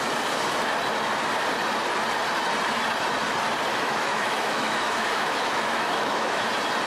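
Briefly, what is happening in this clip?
Freight train of empty tank cars rolling past at about 50 mph: steady wheel-on-rail running noise, without a break.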